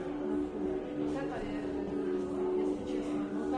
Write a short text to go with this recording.
The sound of "The Sun Sets At A Foot's Pace" showing at the exhibition opening with people walking around and talking in the background.